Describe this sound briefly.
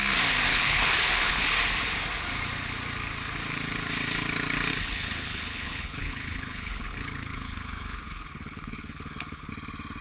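Can-Am sport quad's engine coming off the throttle.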